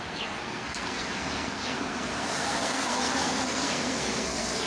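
Outdoor background noise: a vehicle passes, its hiss swelling and fading in the middle. Short high chirps from a bird repeat faintly throughout.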